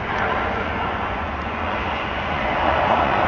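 Engines of a twin-engine jet airliner on its runway roll, a steady rushing engine noise that grows louder about two and a half seconds in.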